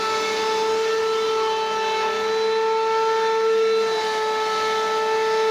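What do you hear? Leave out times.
Bissell PowerForce Compact bagless upright vacuum running on a rug, its motor giving a loud, steady high whine over a hiss of rushing air. The pitch dips briefly a few times.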